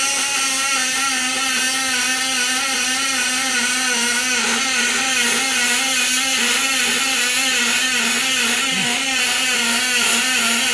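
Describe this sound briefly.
Robotic MIG welding arc on an aluminium radiator.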